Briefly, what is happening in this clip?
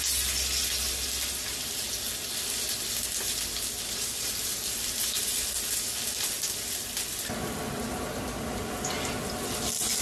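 Mung bean pancakes (bindaetteok) sizzling in hot oil in a frying pan, with a spatula knock against the pan.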